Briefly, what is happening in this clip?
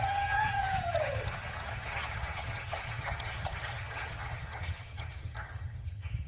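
Audience applause and cheering right after a live band stops playing, with several drawn-out rising-and-falling whoops over the clapping.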